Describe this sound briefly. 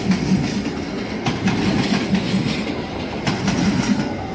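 Passenger train coaches passing close at speed: steel wheels clatter over the rail joints in a quick run of clicks over a steady rumble.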